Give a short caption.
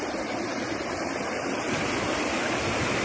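Steady loud rush of fast-flowing floodwater pouring across flooded ground, with wind buffeting the microphone.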